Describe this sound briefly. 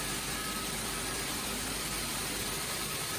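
Wood-pellet production line running: the combined noise of its motors, fans and conveyors, steady and loud, with a steady high whine over a low hum.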